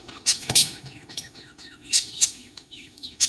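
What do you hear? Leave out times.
Caged lovebirds chirping: sharp, short high-pitched calls at irregular intervals throughout, some in quick pairs.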